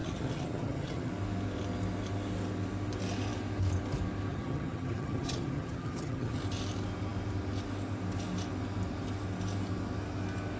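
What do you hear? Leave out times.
Steady electrical hum from workshop equipment, with faint scrapes and clicks of a thin steel wire tool being worked under the cracked front glass of a phone to cut it from the display.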